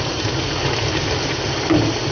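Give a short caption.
Wooden spatula stirring rice and vegetables in a frying pan, knocking against the pan a dozen or so times at irregular intervals, over the steady sizzle of the simmering pan.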